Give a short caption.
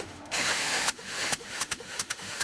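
Heavy-duty corded power drill spinning up and cranking a Volkswagen four-cylinder engine by its crankshaft bolt. It goes with a loud burst.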